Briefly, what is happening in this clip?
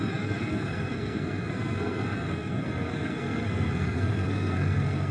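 Gas brazing torch flame burning steadily with an even rushing hiss while a copper refrigerant line is brazed onto a refrigerator compressor's tube stub.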